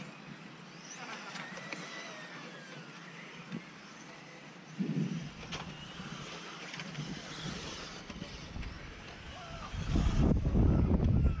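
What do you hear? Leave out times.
Electric RC touring car's brushed motor whining, its pitch rising and falling with the throttle as the car laps the track.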